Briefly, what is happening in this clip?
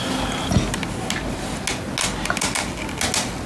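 Plastic Bermuda Uranus puzzle cube being turned by hand.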